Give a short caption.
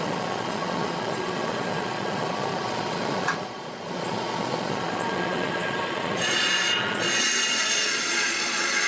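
Table saw's circular blade running and cutting lengthwise through a wooden spoon blank, a loud steady whine with a rasping cut.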